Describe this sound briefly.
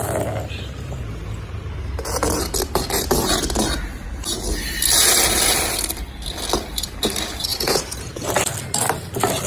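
Corn kernels frying in hot oil in an iron kadai, sizzling, while a metal ladle scrapes and clinks against the pan as they are stirred, in irregular strokes.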